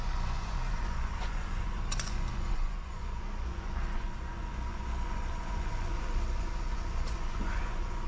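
Diesel engine of a concrete mixer truck running steadily: a low rumble with a faint steady whine above it. A few short sharp clicks are heard over it.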